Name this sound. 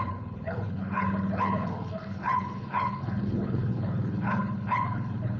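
dog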